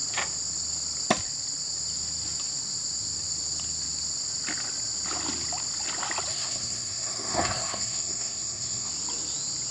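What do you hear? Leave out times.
Steady, loud chorus of insects buzzing in two high shrill bands.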